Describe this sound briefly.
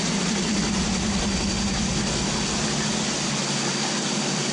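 Steady hum and rushing water from an aerated fish-holding tank, its pump churning the water.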